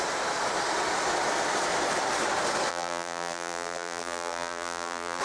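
Waterfall rushing steadily, an even, unbroken hiss of falling water.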